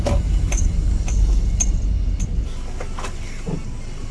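Low engine and road rumble inside a slowly moving car, with a regular ticking about twice a second from the turn-signal indicator as the car turns in, and a few short high chirps in the first half.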